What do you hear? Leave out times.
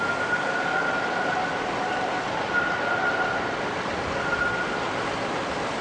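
Street sound of an A class tram and road traffic.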